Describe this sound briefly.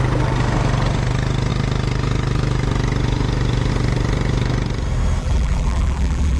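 Honda ATV engine running steadily at low throttle while it pushes a dirt late model race car.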